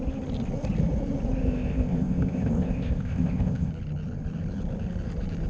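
LEGO train's electric motor whining as it runs, its pitch slowly rising and falling as the speed changes, over the rumble of the wheels rolling along plastic LEGO track, heard from a camera riding on the train.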